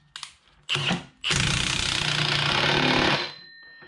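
Milwaukee cordless impact wrench hammering the pinion nut down on a Ford 8.8 axle. There is a brief burst about a second in, then about two seconds of continuous hammering. With a crush sleeve eliminator fitted, the nut goes no further once it is tight.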